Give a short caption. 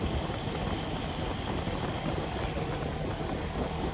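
An engine running steadily with a low hum.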